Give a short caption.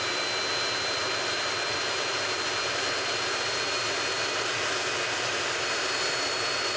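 A Cessna Citation business jet's turbofan engine, heard from outside just after starting.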